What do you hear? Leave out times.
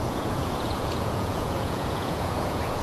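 Steady background hiss with a few faint, short high chirps scattered through it.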